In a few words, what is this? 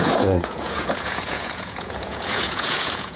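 plastic bag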